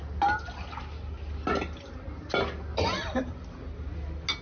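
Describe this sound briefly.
Water splashing in a steel bowl as a fish is washed and cleaned by hand.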